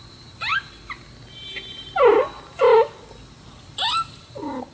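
Young kittens mewing: about six short, high-pitched cries, several sliding down in pitch. The two loudest come around two and three seconds in.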